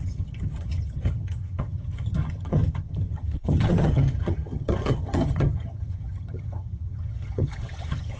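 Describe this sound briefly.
Splashing and sloshing water as a pollock is scooped out of the sea in a landing net beside a small boat, with scattered knocks against the hull over a steady low rumble of water on the hull.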